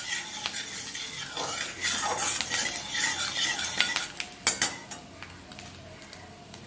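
Steel spatula scraping and stirring in a steel wok through sizzling melted butter and crushed garlic, with a sharp clink of metal on metal about four and a half seconds in. After the clink the stirring stops and only a quieter sizzle goes on.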